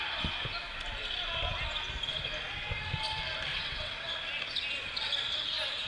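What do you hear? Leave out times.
Basketball game sounds in a large hall: a ball bouncing on the court in scattered thuds, over continuous chatter of players and spectators.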